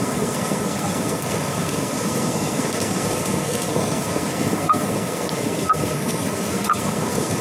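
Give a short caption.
A steady rushing background noise.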